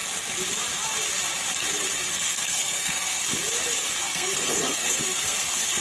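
Half-cooked brinjal and tomato pieces with spices sizzling steadily in a metal kadhai, with a spatula faintly scraping as it stirs them.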